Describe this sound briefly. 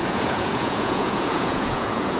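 Steady rush of flowing water from a small mountain stream.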